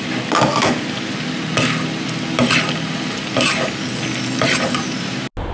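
Metal spatula scraping and stirring a thick okra and beef stew in a nonstick wok, about one stroke a second, over the steady sizzle of the simmering stew. It cuts off abruptly near the end.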